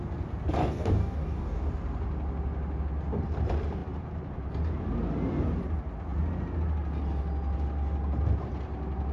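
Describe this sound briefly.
Automated side-loader garbage truck idling with a steady low rumble while its hydraulic arm grabs, lifts and tips a yard-waste cart into the hopper and sets it back down. Hydraulic whines rise and fall, and several sharp clanks and bangs come from the cart and arm.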